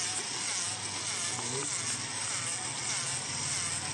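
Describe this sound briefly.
Small electric motor of a homemade toy tractor running steadily, with a high, insect-like whine as it drives the tractor and trailer along.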